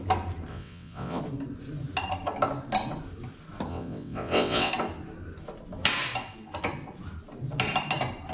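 Metal wrench and tools clinking and clicking against the steel castle nut and ball joint of a Chevy Nova's front suspension as the nut is worked loose. Irregular sharp metallic clinks come in clusters of several strokes.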